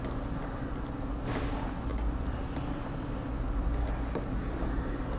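Scattered light metallic clicks and ticks from the gears and shaft of a 1917 Monroe Model F mechanical calculator as its mechanism is handled.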